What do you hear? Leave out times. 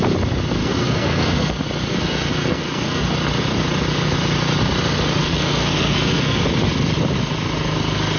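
Vehicle engine running steadily while driving along, with road and wind noise.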